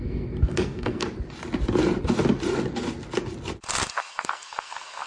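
Rustling and scraping of a motorcycle helmet's padded fabric liner being worked out of the shell by hand, with scattered sharp clicks. A low background hum stops abruptly about three and a half seconds in.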